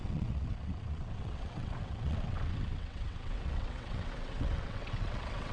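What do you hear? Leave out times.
A vehicle driving: a steady low rumble of engine and tyres.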